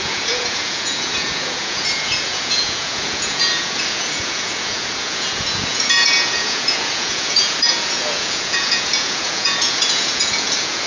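Wind chimes tinkling irregularly in the breeze, a scatter of short high ringing notes that grow busier about halfway through.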